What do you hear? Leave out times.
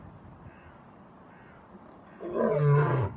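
Male lion roaring: two loud calls.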